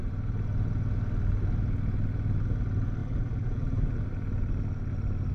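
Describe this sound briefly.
Royal Enfield Super Meteor 650's 648 cc parallel-twin engine running steadily under way, heard from the handlebars.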